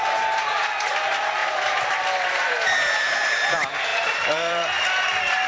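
Stadium crowd cheering and applauding a successful long-range rugby drop goal, with voices shouting over the noise. About three seconds in, a shrill steady tone sounds for about a second.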